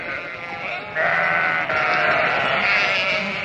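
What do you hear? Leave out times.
A large flock of sheep bleating, many voices overlapping continuously.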